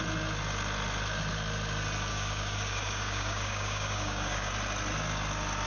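Kubota compact tractor's diesel engine running steadily with a constant low hum.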